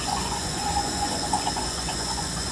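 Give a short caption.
Steady rush of running water.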